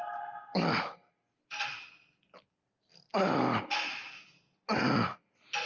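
A man grunting and groaning with effort: about six short, loud voiced bursts, some falling in pitch, with brief silences between them.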